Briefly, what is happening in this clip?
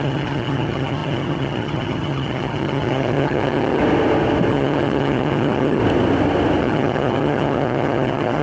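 Fishing ship of a purse-seine fleet under way.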